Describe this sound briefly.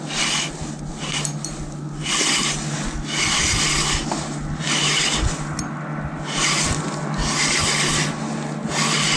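Fishing reel being cranked to bring in a hooked fish, the rod bent under load.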